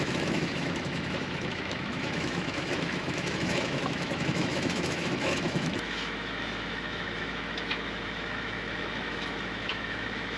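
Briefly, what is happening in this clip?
Sailboat's engine running steadily under way on calm water, with a slow rise and fall in level.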